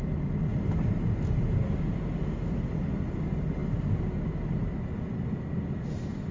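Steady low rumble of a diesel truck engine and road noise, heard from inside the cab while driving along the highway. The deepest part of the rumble eases about four and a half seconds in.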